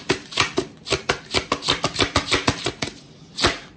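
An oracle card deck (Brian Froud's fairy deck) being shuffled by hand: a rapid run of crisp card clicks for about three seconds, then one sharper snap shortly before the end.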